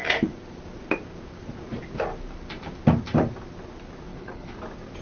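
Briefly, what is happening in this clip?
Conduit and its junction box being handled and fitted against a wooden ceiling.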